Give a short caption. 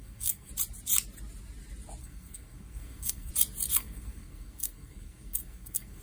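Small red-handled scissors snipping through fabric, trimming the excess cloth from around an embroidered piece.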